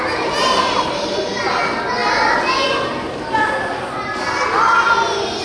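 A group of preschool children singing together, many small voices at once.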